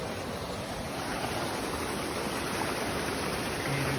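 Steady rush of flowing water in a small hillside stream channel.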